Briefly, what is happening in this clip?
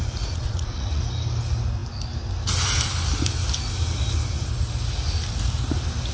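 Raw chicken wings sizzling with a steady hiss on a wire grill grate over a wood campfire, with faint crackles from the fire.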